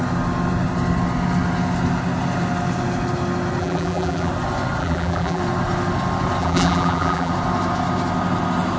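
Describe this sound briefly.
Claas tractor engine and the PTO-driven Özen İş Kobra forage harvester it pulls, running steadily while chopping dry grass and blowing it into a trailer.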